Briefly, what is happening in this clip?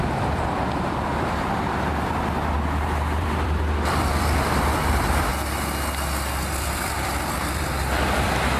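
Heavy diesel trucks driving past on a town road, their engines running with a deep low note, with tyre and traffic noise. The sound changes abruptly several times as one passing truck follows another.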